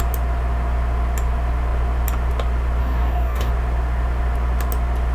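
Computer mouse clicking, a dozen or so sharp clicks at irregular intervals, over a steady low electrical hum.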